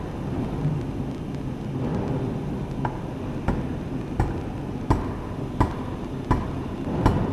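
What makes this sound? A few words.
forging hammer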